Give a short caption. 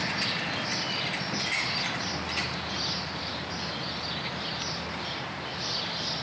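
Outdoor ambience of birds chirping steadily.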